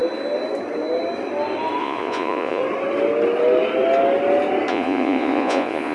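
BVG HK-series U-Bahn train accelerating: its traction motors whine in several tones that climb slowly in pitch, over a steady running rumble.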